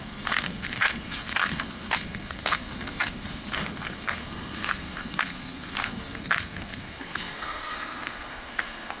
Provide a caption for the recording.
Footsteps in countryside
Me walking in the countryside, passing over a small wooden bridge.
footsteps, bridge, countryside, wood